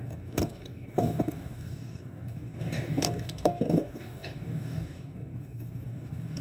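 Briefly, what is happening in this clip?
Hands handling a CPVC pipe joint and a metal valve fitting, making scattered sharp clicks and knocks.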